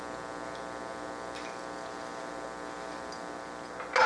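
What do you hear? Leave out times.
Steady electrical hum with many even overtones.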